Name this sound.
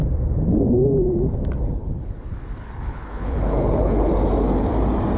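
wind noise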